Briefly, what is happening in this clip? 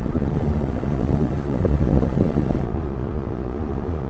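Steady in-cab hum of a running 2014 Ford F-150 with its air conditioning on, air blowing out of the dash vent.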